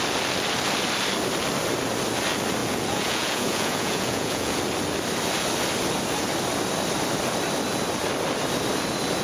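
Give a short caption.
Wind buffeting the microphone and the steady rush of water from a motorboat running at speed, loud and unbroken throughout.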